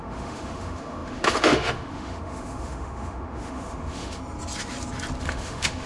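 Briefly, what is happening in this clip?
Small clicks and light knocks of a Garrett T04E turbocharger's center section and compressor wheel being handled on a workbench.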